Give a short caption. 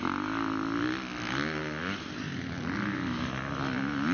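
Enduro dirt-bike engines revving up and down under load, one bike after another, with pitch rising and falling through throttle changes.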